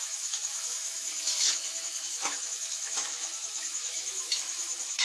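Puris deep-frying in hot oil in an iron kadhai, giving a steady sizzle. A metal ladle knocks a few times against the pan, and a louder clink that rings on comes near the end.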